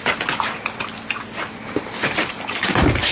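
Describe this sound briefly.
Corgis chewing pieces of saury taken from a hand: a run of short wet smacks and crunches.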